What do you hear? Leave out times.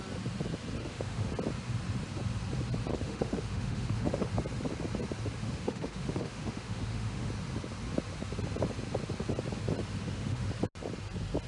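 Steady low drone and rumble of a car driving, heard from inside the cabin, with road and ventilation hiss on top.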